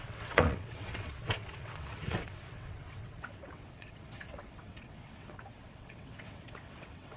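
A few sharp knocks and rustles as clothes are handled, then a steam iron sliding back and forth over a shirt, with soft fabric rustling and faint ticks.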